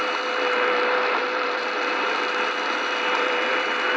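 Shortwave radio static from an Eton Elite Executive's speaker, tuned to WWV on 5000 kHz: steady hiss with WWV's steady low audio tone running through it, which stops near the end.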